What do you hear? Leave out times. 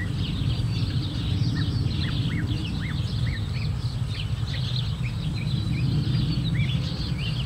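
Steady low hum of many worker honeybees foraging, with many short bird chirps scattered over it.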